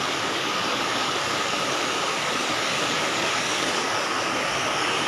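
Waterfall cascading over rocks: a steady, loud rush of falling water.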